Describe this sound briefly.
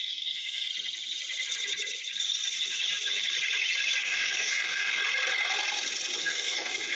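Bowl gouge cutting the rim of a wooden bowl spinning on a lathe: a steady, high shaving sound in a run of separate passes.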